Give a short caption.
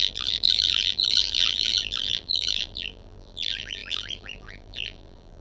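Lovebirds chirping.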